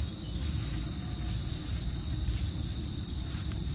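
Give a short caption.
Insects droning steadily at one high pitch.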